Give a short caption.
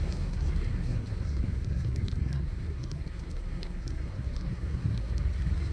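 A cat feeding from a plastic cup right at the microphone: many small, irregular clicks from its mouth and tongue over a steady low rumble.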